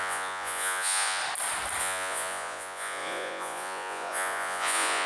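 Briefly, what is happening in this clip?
Table tennis balls clicking rapidly on tables and bats in rallies, from several tables at once in a sports hall, with people's voices in the background.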